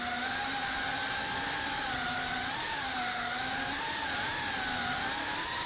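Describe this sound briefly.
Motors of a GEPRC CineLog 35 cinewhoop FPV quadcopter.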